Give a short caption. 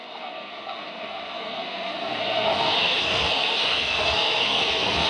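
JR Keihin-Tohoku Line E233-1000 series electric train approaching and passing close by.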